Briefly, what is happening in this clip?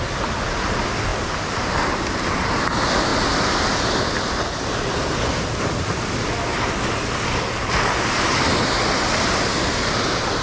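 Steady outdoor ambience of road traffic mixed with breaking surf, with wind rumbling on the microphone.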